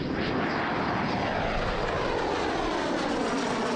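Jet engine of the Bayraktar Kızılelma unmanned fighter jet at takeoff power as it climbs out and passes overhead. It is a steady, loud rush with a whine that sweeps down in pitch as the jet goes by.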